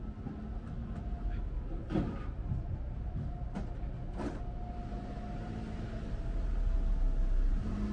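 Street traffic: a steady low rumble of vehicles, getting louder as one passes close a little past the middle, with a couple of sharp knocks early on.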